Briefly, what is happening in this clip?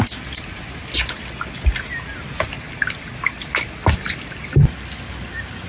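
Onions being peeled by hand with a small knife: scattered short clicks, taps and crackles of blade and dry skin.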